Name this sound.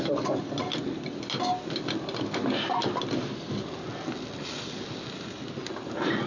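cookware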